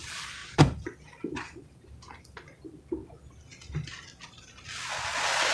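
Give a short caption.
A lather-soaked sponge squeezed again and again by hand, squelching and crackling.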